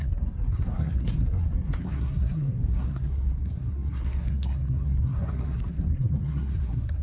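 Sea kayak paddling: water splashing and trickling from the paddle strokes and lapping at the hull, over a steady low rumble. The sound cuts off abruptly at the end.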